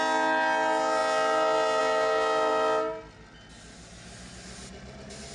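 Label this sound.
diesel locomotive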